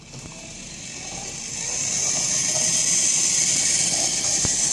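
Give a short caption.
Model railway locomotive, a Mainline OO gauge GWR 0-6-0PT pannier tank, running along the track with a high hissing whir from its motor and wheels. The whir grows louder as the locomotive comes close and eases as it moves away.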